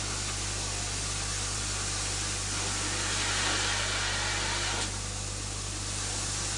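Steady hiss over a low constant hum, swelling slightly in the middle and dropping back abruptly about five seconds in.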